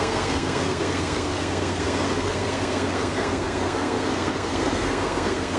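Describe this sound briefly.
Passenger ferry's engine droning steadily, with water rushing past the hull.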